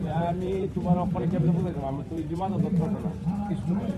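Men's voices calling out and talking in a walking group, without clear words.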